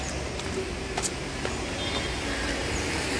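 Road traffic on a wet street: a steady rush of passing vehicles, growing louder near the end as one comes closer with a low engine hum.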